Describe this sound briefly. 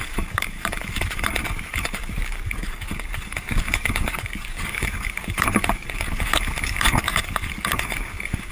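Gary Fisher HiFi Pro Carbon full-suspension mountain bike rolling fast down rough, wet dirt singletrack: steady tyre and trail noise with repeated rattles and knocks as the bike hits bumps and roots.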